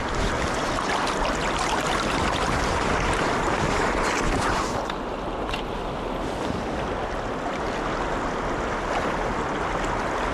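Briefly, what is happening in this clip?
Steady rushing of the River Tay running high and fast after rain.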